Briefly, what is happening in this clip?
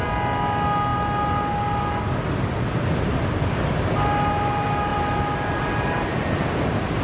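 Ocean surf breaking in a steady, loud rush, with wind on the microphone.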